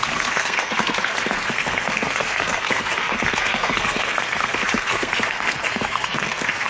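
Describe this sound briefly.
A large crowd applauding, many hands clapping steadily together.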